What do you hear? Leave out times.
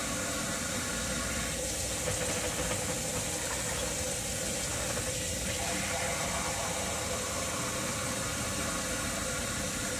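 Kitchen tap running steadily as water is drawn into a measuring container.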